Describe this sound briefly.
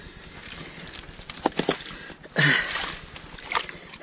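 Hands rummaging through wet kelp and shifting stones in shallow seawater: sloshing and splashing with a few sharp knocks.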